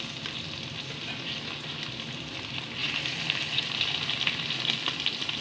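Chicken pieces and fresh greens frying in a wok: a steady sizzle with fine crackling pops, growing louder about halfway through.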